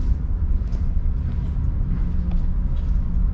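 Steady low rumble of the ferry Sunflower Satsuma's engines and hull heard aboard the ship, with faint clicks over it.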